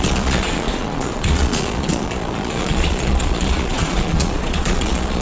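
Typing on a computer keyboard: irregular single keystrokes clicking as a line of code is entered, over a low steady hum.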